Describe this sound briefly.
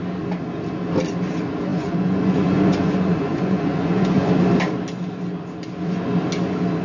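Metal spatula and ladle clanking and scraping against a wok while noodles are stir-fried, as sharp irregular strikes, about eight in all, over a steady background hum.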